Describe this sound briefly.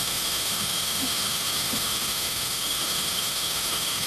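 Sawmill machinery running: a steady, high-pitched hiss with a few faint clicks.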